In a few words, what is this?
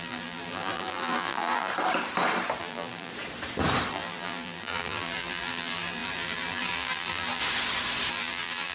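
fork in pot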